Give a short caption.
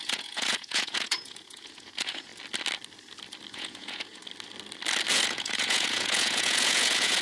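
Wind and road noise crackling on a bicycle-mounted action camera's microphone as the bike gets under way.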